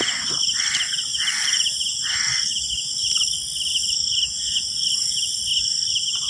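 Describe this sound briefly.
Common quail calling in short, sharp notes.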